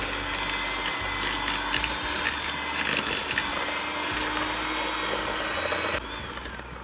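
Electric hand mixer running, its beaters churning butter and granulated sugar in a bowl with a gritty scraping over a steady motor hum. It stops about five and a half seconds in.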